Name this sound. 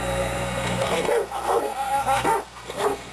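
dog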